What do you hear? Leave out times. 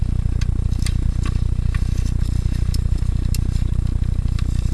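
Mountain bike riding over a rough forest trail: a steady low rumble with irregular clicks and rattles from the bike as it goes over rocks and roots.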